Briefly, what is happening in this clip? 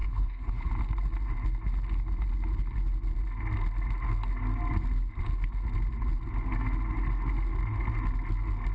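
Steady wind and riding rumble on a GoPro's microphone during a mountain-bike ride.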